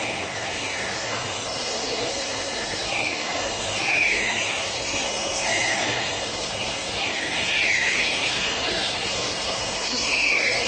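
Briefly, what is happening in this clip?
Nature ambience of many small birds calling over a steady hiss. The calls are short and overlap, several of them falling in pitch.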